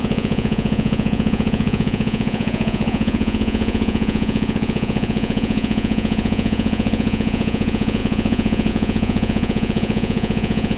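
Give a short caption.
Fishing boat's engine running steadily as the boat moves under way, a constant loud drone.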